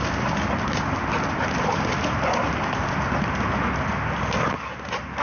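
A boxer and a black labrador playing together on a muddy dirt path: their paws scuffle and pad on the ground, with scattered sharp clicks throughout.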